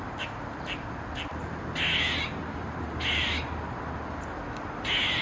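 Eastern gray squirrel alarm-calling: a few short clicking chucks, then three louder, raspy barks, each about half a second long.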